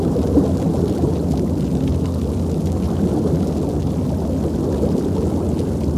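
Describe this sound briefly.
Underwater ambient sound on a coral reef, picked up through a camera's underwater housing: a steady low rumble with faint scattered crackle.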